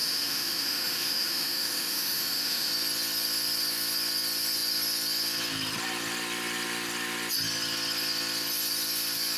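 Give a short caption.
Pressure washer running steadily.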